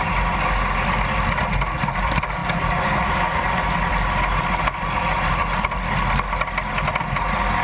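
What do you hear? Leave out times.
Riding lawn mower's engine running steadily as the mower drives over a rough trail, heard loud and close from a camera mounted on the machine.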